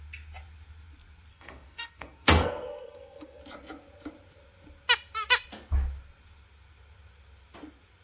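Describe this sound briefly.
Exhibition zebra finches giving short chirping calls and clicks at intervals.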